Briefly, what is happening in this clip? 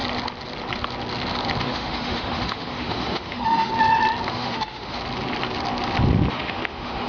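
Bicycle rolling along a gravel path: a steady crackling rattle of tyres on grit and the bike shaking.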